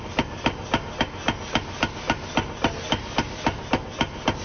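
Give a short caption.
Power hammer forging a red-hot steel cleaver blank.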